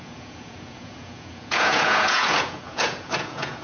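HP DeskJet 3700-series inkjet printer starting a print job. Its mechanism sets off with a loud burst of noise lasting about a second, starting a little under two seconds in, then a run of sharp clicks as it draws in a sheet to print.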